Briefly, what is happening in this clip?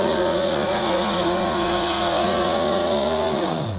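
Pro stock 4x4 pulling truck's engine, in a 1960s Ford pickup, at full throttle pulling the sled.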